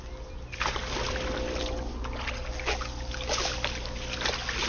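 Water splashing and sloshing in irregular bursts, starting about a second in: a hooked fish thrashing at the surface close to the bank as it is drawn in to the net.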